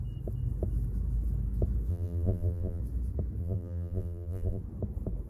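Footsteps on a concrete sidewalk, soft regular taps about two or three a second, over a low steady rumble of wind on the microphone.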